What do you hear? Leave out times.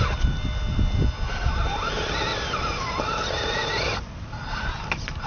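Radio-controlled Element RC Gatekeeper scale rock crawler's electric motor and gearbox whining, rising and falling in pitch with the throttle as it climbs. Scattered knocks.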